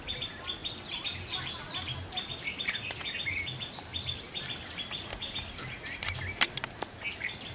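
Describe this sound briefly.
Small birds chirping in short, rapidly repeated notes, with a few sharp clicks standing out above them.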